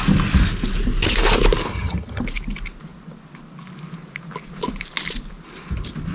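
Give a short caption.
Scattered small clicks and rattles of fishing tackle being handled while a bass is unhooked at the side of a canoe.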